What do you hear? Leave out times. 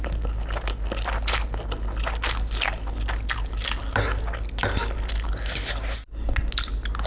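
Close-miked eating sounds: a person slurping and chewing spicy instant noodles and rice cakes, with many sharp, irregular wet mouth clicks and smacks over a steady low hum.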